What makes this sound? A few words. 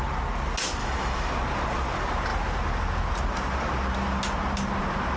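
air rifle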